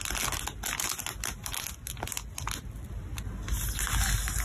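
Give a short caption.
Clear plastic card sleeves and cellophane packing bags crinkling and rustling in the hands as photocards and a wrapped konjac jelly are slipped in and the bags sealed, in irregular runs of sharp crackles with short pauses.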